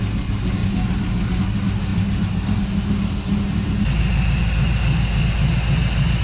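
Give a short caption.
1983 Camaro Z28's replacement 355 small-block V8 with FiTech throttle-body fuel injection, running steadily just after being started on a jump pack after years of sitting.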